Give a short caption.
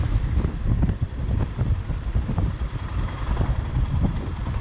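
Motorcycle engine running while the bike is ridden along a city street.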